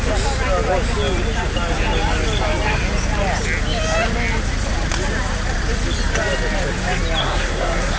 Red Way, York, UK - Farndale Show Soundscape ...
Farndale Show Soundscape ... sounds from the show ground ... stood close to a falconry display team ... lavalier mics clipped to baseball cap ... the bird calling is a lanner saker peregrine hybrid ... voices ... public address system ... dogs ... all sorts of everything ... etc ...
27 August